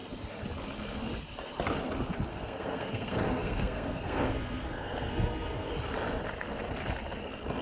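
Orbea Occam AM mountain bike rolling fast along dirt singletrack: steady tyre noise on the dirt with a constant run of rattles and knocks from the bike over bumps, a sharper knock about one and a half seconds in.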